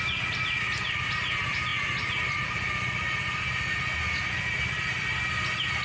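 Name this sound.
bird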